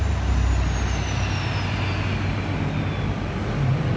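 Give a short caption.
Kubota mini excavator's diesel engine running at a steady low drone.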